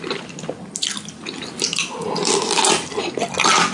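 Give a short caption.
Close-miked eating of ramen noodles: chewing, with a few loud slurps.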